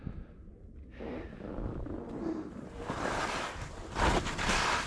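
Skis scraping and carving through uneven snow, with wind buffeting the microphone. Quiet for the first second, then a hissing scrape that grows louder through the turns and is loudest a few seconds in.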